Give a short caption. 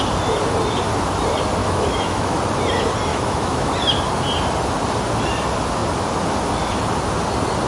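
City garden ambience: a steady low hum of distant city noise, with wild birds giving many short chirps and, now and then, a harsher raspy call.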